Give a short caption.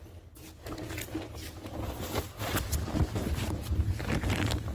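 Handling noise.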